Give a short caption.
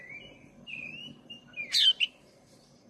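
Oriental magpie-robin of the black-breasted 'kacer dada hitam' form singing in full voice.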